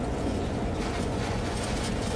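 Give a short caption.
Diesel locomotive under way, heard from the cab: a steady engine drone with wheel-on-rail noise that swells and fades several times.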